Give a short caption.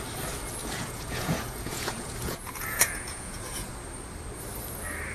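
A hand kneading thick, wet masala paste in an aluminium pot, with a few sharp clicks against the pot.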